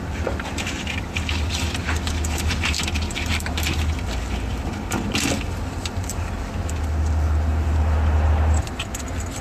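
Jangling keys and small rattling clicks as wiring is handled by the hydraulic pump of an RV leveling system, with one sharp click about five seconds in, over a low steady hum that drops away near the end.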